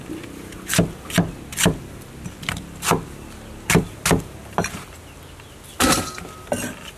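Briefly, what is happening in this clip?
Knife chopping banana flower on a wooden chopping board.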